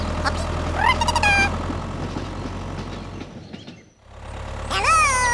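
Low steady tractor engine drone that cuts out a little past halfway and returns about a second later. Two short high-pitched calls sweep up then down in pitch over it, about a second in and near the end.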